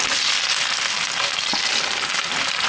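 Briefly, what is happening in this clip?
Dry-brined New York strip steaks sizzling in avocado oil in a ripping-hot cast iron skillet, a steady crackling hiss just after the flip.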